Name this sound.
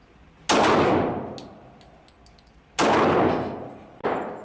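pistol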